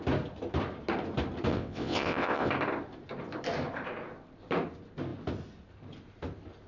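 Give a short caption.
Table football (foosball) table in play: irregular sharp clacks and knocks as the ball is struck by the players' figures and bangs off the table's walls, and the rods knock.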